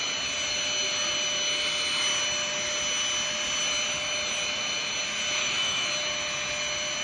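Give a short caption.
Pink cordless handheld vacuum switched on.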